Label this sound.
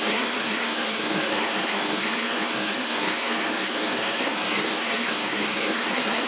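background noise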